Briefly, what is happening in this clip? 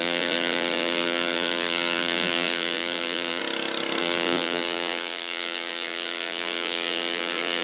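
Stock garden tractor's engine running steadily at full throttle under load as it pulls a weight-transfer sled, with the sled's pan scraping through the dirt.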